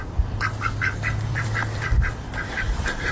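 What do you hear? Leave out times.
Domestic ducks quacking in a steady run of short calls.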